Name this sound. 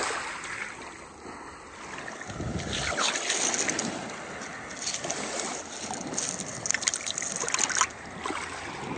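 waves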